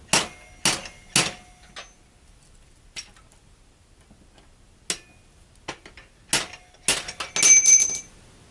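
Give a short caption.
Slide hammer, hooked to locking pliers gripping screws driven into an oil seal, being slammed back again and again to pull the seal from an outboard gearcase's bearing housing.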